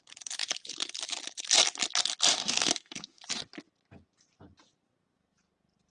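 Foil trading-card pack wrapper being torn open and crinkled for about three seconds, then a few faint clicks as the cards are taken out and handled.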